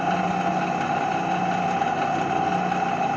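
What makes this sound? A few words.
drill press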